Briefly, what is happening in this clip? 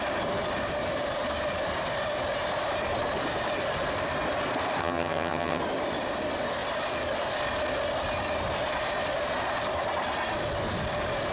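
Freight train of oil tank cars rolling past at speed.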